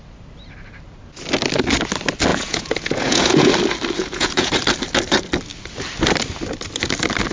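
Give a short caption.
Small birds chirping in short repeated calls.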